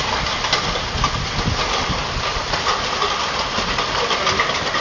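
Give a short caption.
Heavy, wind-driven hail of golf-ball size, about 4 to 5 cm, pelting down: a steady rush of noise packed with sharp, rapid hits.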